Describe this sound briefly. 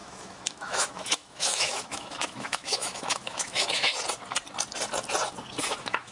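Close-miked eating sounds of steamed whole chicken: wet chewing, lip smacking and finger sucking, with the meat torn apart by hand. It comes as an irregular run of short wet clicks and smacks.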